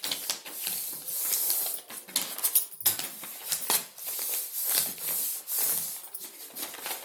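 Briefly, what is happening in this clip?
Stiff chart paper rustling and crackling as it is handled, folded and creased by hand, a dense irregular run of crisp rustles and clicks.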